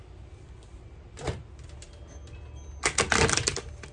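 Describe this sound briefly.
A tarot deck being shuffled by hand.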